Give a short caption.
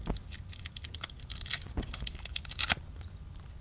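Cough lolly wrapper being unwrapped by hand, crinkling.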